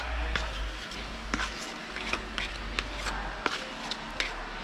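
Plastic spreader scraping and tapping while body filler is mixed by hand: irregular light scrapes and clicks over a low hum.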